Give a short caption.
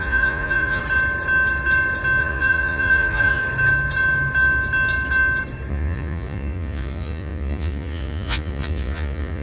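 Railroad grade-crossing warning bell ringing in a steady, even rhythm as the crossing signals activate, warning of an approaching train.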